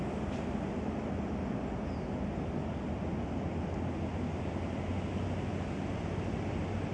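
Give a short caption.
Steady low rumble of outdoor background noise with a faint hum underneath, unchanging throughout.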